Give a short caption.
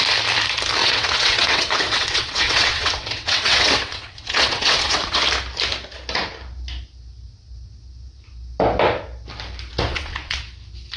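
Soap-bar wrappers of paper and plastic film crinkling and crumpling as hands unwrap them, in long stretches with short pauses. A few sharp knocks come as bars are set down on the table.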